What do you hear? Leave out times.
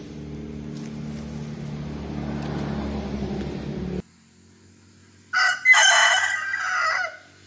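A steady low engine hum slowly grows louder.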